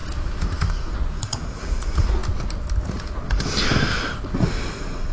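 Computer keyboard keys clicking as a few shortcut keys are typed, one keystroke at a time.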